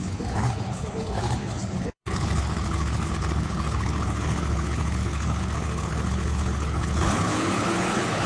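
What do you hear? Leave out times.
Monster truck engines revving hard, the pitch rising and falling again and again as the trucks accelerate.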